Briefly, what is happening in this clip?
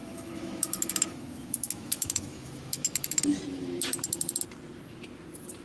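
Steel trowel tapping and scraping on bricks as they are bedded into mortar.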